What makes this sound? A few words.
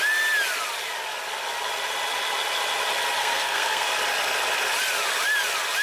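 RC truck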